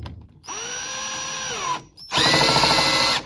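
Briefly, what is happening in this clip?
Cordless drill with a socket spinning the screw of a car scissor jack, raising the rear of a motorcycle.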